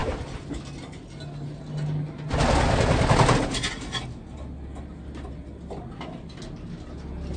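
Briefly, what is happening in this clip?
Homing pigeons cooing in their loft, low and soft.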